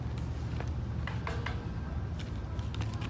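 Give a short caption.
Scattered light clicks and crackles of plastic as a German shorthaired pointer puppy chews and tears at a green plastic toy, over a steady low rumble.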